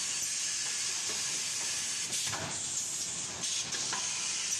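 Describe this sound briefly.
Automatic rigid-box case-making machine running: a steady hiss.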